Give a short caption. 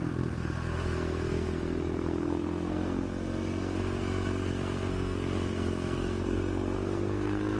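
KTM 500 EXC single-cylinder four-stroke engine revving hard through an FMF exhaust with the dB killer removed. The engine note climbs and drops over and over as the bike accelerates out of bends and slows into them.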